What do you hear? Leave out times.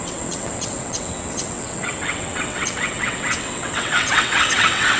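Birds calling in the forest.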